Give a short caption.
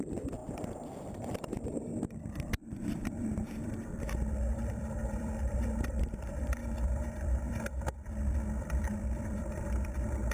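Wind buffeting a GoPro's microphone inside its waterproof housing, held out on a selfie stick from a moving bicycle, with a heavy low rumble. A faint whistle slowly rises in pitch through the ride, and there are a few sharp knocks.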